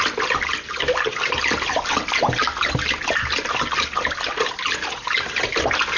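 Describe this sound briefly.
A plastic tub being handled with scraping and a couple of knocks.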